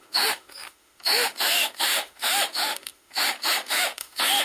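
Parkside 12 V cordless drill's motor run in short trigger pulls in first gear, about eleven bursts at roughly two a second, each spinning up and winding back down.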